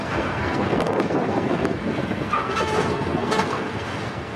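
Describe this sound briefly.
A freight train's tank cars rolling past, their steel wheels clacking over rail joints in a steady run, with thin high squeals from the wheels now and then.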